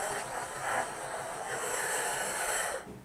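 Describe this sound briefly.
Garment steamer hissing as its hose-fed nozzle is worked over hanging clothes.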